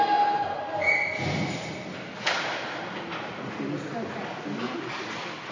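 Large-hall ice rink ambience with faint, scattered spectator voices. About two and a half seconds in there is a single sharp knock.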